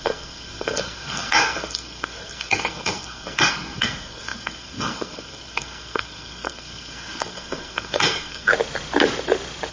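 A small metal spoon clinking and tapping against a cereal bowl in irregular knocks as a toddler eats, the sharpest knocks about one and a half, three and a half and seven and a half seconds in.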